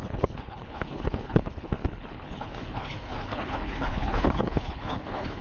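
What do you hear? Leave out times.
Safari jeep driving over a rough dirt track, its engine running under a steady rumble with frequent knocks and rattles from the bodywork.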